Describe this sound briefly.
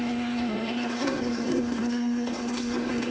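A few knocks and clatter.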